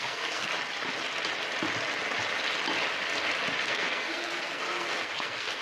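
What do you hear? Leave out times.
Shredded cabbage and carrot sizzling in a hot frying pan as they are stir-fried with a wooden spatula and chopsticks, a steady hiss with a few light knocks of the utensils against the pan.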